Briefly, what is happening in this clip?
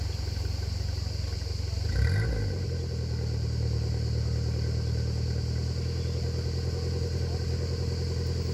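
Renault 5 GT Turbo's turbocharged four-cylinder engine heard at the tailpipe.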